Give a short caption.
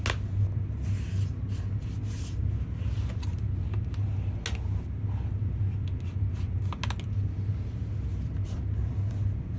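Plastic screen bezel of a Dell Inspiron laptop being pressed back onto the lid. Its clips snap in with scattered sharp clicks.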